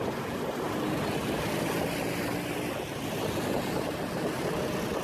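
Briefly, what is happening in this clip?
Rush-hour street traffic heard from a moving motorbike: many scooters and motorbikes running close by.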